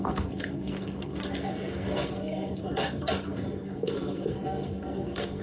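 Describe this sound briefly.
Close-up chewing and wet mouth smacks of a person eating soft pounded yam and black soup.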